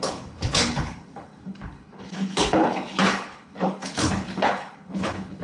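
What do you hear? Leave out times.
Irregular knocks, taps and scraping as a microwave's power cord and plug are worked through a hole in the wooden cabinet bottom above it, bumping the cabinet and the microwave's top.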